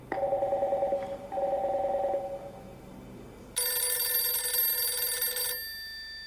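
A snom 320 desk phone rings with a warbling two-tone trill in two short bursts. About three and a half seconds in, a mobile phone's bright, bell-like ringtone starts and rings on, fading. The two phones are ringing for the same incoming call under simultaneous ring (twinning).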